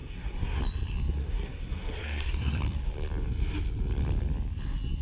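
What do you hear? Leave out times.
Align T-Rex 550E electric RC helicopter flying.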